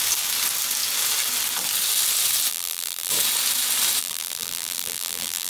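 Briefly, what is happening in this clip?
A few knocks.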